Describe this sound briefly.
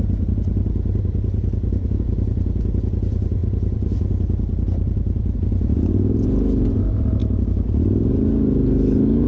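Polaris RZR side-by-side engine running under way, its revs rising and falling with the throttle.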